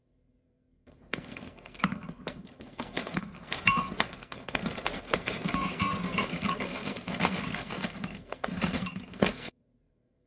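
Foil-lined snack bag crinkling as crunchy puffed-rice peanut balls are poured out, clattering into a small glass bowl with many light clicks. It starts about half a second in and cuts off suddenly near the end.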